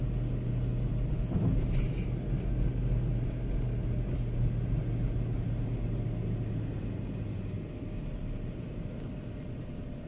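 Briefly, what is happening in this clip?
Steady low rumble of a car's engine and tyres, heard from on board while driving in city traffic.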